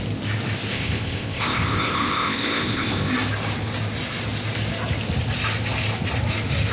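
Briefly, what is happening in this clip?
Water running from a garden hose onto a hanging lamb carcass as it is rinsed.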